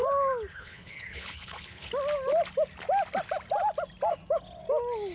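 An animal whining in a run of short calls, each rising then falling in pitch. A longer falling call comes near the start and another near the end.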